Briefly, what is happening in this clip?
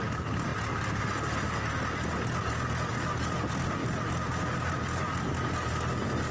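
Remote-control toy construction vehicle running.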